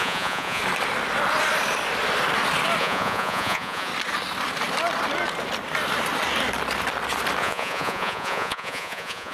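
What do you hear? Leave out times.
Ice hockey play on an outdoor rink: skate blades scraping the ice and sticks clacking, under players' indistinct shouts.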